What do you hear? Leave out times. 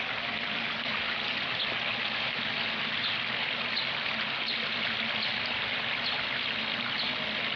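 Steady rush of splashing water from a pond aerator, with faint scattered ticks.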